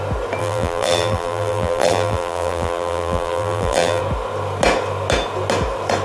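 Hand hammer striking a red-hot steel bar laid across a hardy cutter in the anvil, with the anvil ringing after each blow, to cut the bar off at a marked groove. Two strong, widely spaced blows come first, then a quicker run of lighter ones, about two a second, as the bar is rolled around in the groove.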